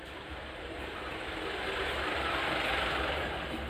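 Rumbling vehicle noise, like a passing motor vehicle, swelling to its loudest about three seconds in and then easing off.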